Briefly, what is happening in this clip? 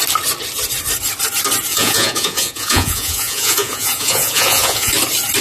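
A whisk stirring a thin flour-and-water batter in a stainless steel saucepan, with steady swishing and many light clicks of the whisk against the pot.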